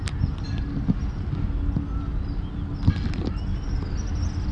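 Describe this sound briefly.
Railway station platform ambience: a steady low rumble from diesel trains idling, with small birds chirping high above it and a few sharp clicks.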